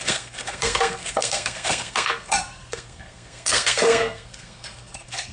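Metal canteen cup being handled and set down: a string of clinks and knocks, one followed by a brief ringing tone about two seconds in and the loudest knock about three and a half seconds in, amid rustling of the canteen's fabric pouch.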